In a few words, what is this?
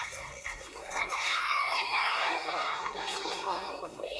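children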